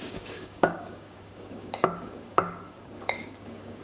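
Wire whisk beating thin kefir batter in a stainless steel pot for under a second, then four sharp, ringing clinks of utensils against the steel pot while flour is tipped in from a glass bowl.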